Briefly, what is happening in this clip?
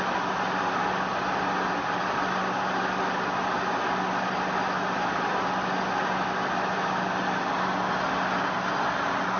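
Kearney & Trecker horizontal milling machine running a roughing slab mill on its arbor, steadily cutting the top face of a power hammer cross head: the machine's drive hums while the cutter chews through the metal.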